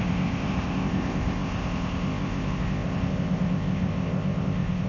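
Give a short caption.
Vehicle engine running steadily while driving a dirt road, with road noise underneath.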